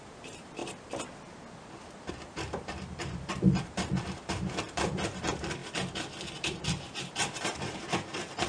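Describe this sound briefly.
Paintbrush bristles scrubbing and dabbing acrylic paint onto a canvas in quick, short scratchy strokes.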